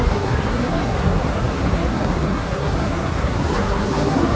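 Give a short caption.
Heavy surf breaking on a rock breakwater in gale-force wind, a continuous loud roar of waves and wind with a few brief hissing surges of spray.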